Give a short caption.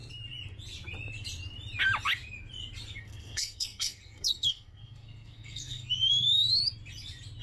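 Oriental magpie-robin singing.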